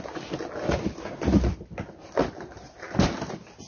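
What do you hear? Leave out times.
Hands handling a cardboard advent calendar and paper: rustling.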